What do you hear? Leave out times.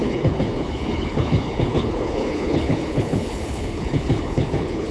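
A diesel multiple unit passing over the level crossing.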